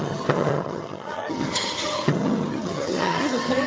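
Throwing axe hitting wooden plank target boards: two sharp wooden knocks, the second, a little past two seconds in, the heavier thud.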